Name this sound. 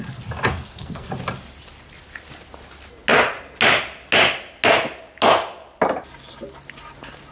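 pole lathe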